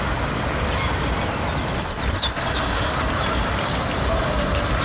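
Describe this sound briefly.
Outdoor ambience: a steady low rumble with scattered short high chirps and whistles of small birds, and a thin high steady tone that comes and goes.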